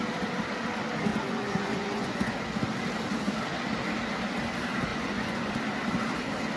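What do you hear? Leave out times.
Miniature ride-on class 31 locomotive and its riding car running along the track: a steady rolling rumble of wheels on rail with frequent small clicks.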